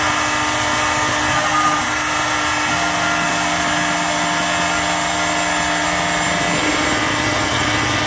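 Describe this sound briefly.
Stepcraft M.1000 CNC router's spindle running at high speed while its small end mill cuts a carbon fibre sheet submerged in water, a steady whine over a hum.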